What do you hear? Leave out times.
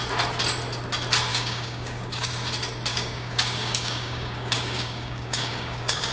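A rapid, irregular run of sharp clicks and knocks over a steady low electrical hum.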